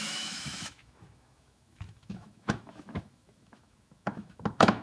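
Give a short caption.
Cordless drill-driver running in about five short bursts as it works the screws of a plastic machine housing, its motor pitch rising and falling with each pull of the trigger. Short clicks and knocks of handled plastic parts come between and after the bursts.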